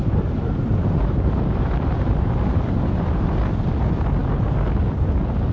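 Steady wind noise buffeting a GoPro camera's microphone as a bicycle rolls along a road, a loud low rumble with no let-up.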